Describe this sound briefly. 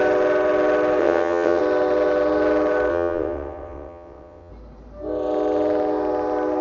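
Train horn of an Amtrak NPCU, a de-powered F40 cab unit, sounding three long blasts.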